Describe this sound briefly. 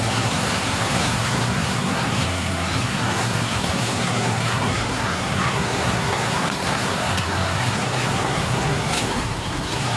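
A vehicle engine running steadily at low revs.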